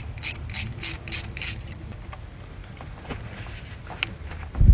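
Rubber radiator hose being handled: about six quick scraping rubs in the first two seconds, a few fainter ones later, then a sharp click and a low thump near the end.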